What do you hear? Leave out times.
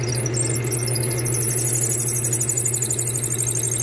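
Wood lathe motor running steadily while a long drill bit in the headstock chuck bores lengthwise into a hand-held wooden chair spindle.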